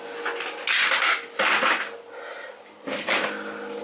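Groceries being handled and set down: plastic-wrapped meat trays and packaging giving a few short, sharp rustles and knocks, about a second in, just before two seconds, and again a little after three seconds.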